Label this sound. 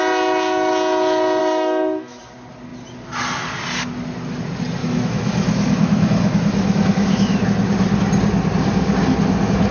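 freight train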